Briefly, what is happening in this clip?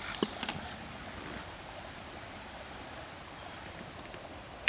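Steady hiss of water running off a small river weir, with a few short high bird chirps and a handful of sharp clicks.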